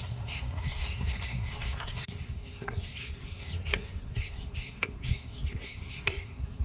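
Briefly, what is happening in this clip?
Birds chirping and squawking.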